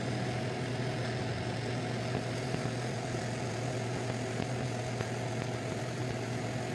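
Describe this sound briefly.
Laser engraver running while it marks metal.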